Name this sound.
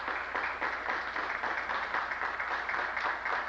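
applause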